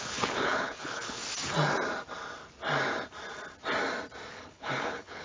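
A person breathing heavily off-camera, with a breath about once a second, several of them starting with a short voiced catch. The breaths are faint.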